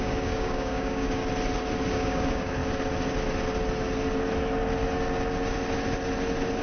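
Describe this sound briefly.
Suzuki GSX-R 750's inline-four engine running at a steady freeway cruise, its note holding level, under heavy wind rush on the rider's microphone.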